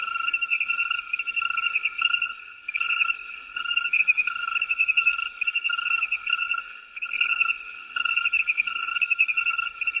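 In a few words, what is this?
insect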